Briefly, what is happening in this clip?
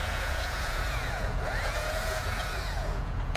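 An engine running steadily with a low drone.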